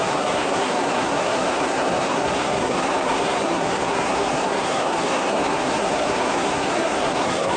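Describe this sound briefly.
A shallow rocky creek flowing over boulders and through a small riffle of white water: a steady, unchanging rush of running water.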